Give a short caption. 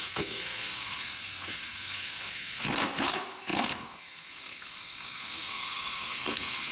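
Pneumatic air ratchet running oil pan bolts out: a steady hiss of exhaust air, broken by a few sharp metal knocks.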